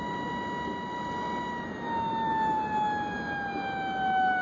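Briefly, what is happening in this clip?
Emergency vehicle siren wailing.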